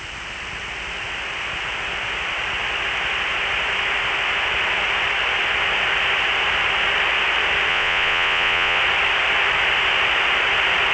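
Steady, even hiss of a T-45 jet trainer's cockpit radio and intercom audio between transmissions, with a faint steady hum underneath.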